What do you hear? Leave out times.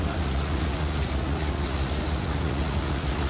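Steady low drone of a boat's engine at sea, mixed with the rush of water and wind buffeting the microphone, holding even throughout.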